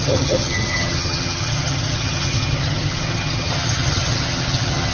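Steady low mechanical hum under a faint even hiss.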